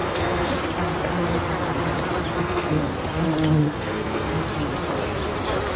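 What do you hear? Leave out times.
Flies buzzing around a mule deer carcass, several hums drifting up and down in pitch as they weave in and out.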